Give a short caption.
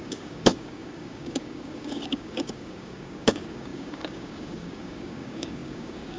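Scattered sharp clicks and snaps over steady background noise.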